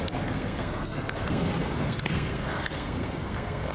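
Table tennis balls clicking, a handful of sharp, irregular clicks from bounces on tables and bats, with a few short high squeaks, over a steady babble of voices echoing in a large sports hall.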